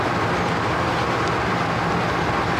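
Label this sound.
workshop ambience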